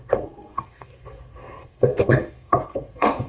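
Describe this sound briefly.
Bench chisel paring end grain on a small block of pine by hand: short, irregular scraping strokes.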